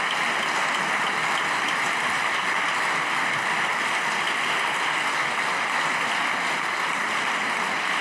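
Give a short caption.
Long, steady applause from a packed parliamentary chamber, many deputies clapping at once.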